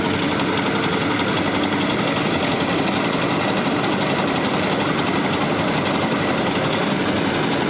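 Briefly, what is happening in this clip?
Small rice (paddy) threshing machine running steadily.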